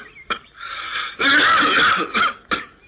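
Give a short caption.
A person making non-speech vocal sounds, coughing or laughing in a run of short bursts.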